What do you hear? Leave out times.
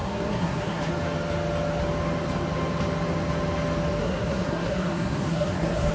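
Dongfeng vacuum street sweeper truck working.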